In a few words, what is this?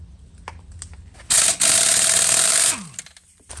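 impact wrench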